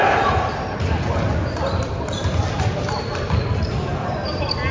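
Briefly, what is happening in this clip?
Indoor volleyball game in a large echoing gym: players' shouts and chatter, with repeated sharp knocks of the volleyball being hit and bounced on the hardwood floor. Brief high squeaks, as of sneakers on the court, come a few times.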